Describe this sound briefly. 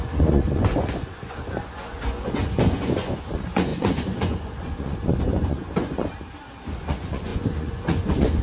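Mumbai suburban electric local train running, its wheels clattering and knocking over rail joints in an uneven run of clicks over a heavy rumble, with a faint steady hum beneath.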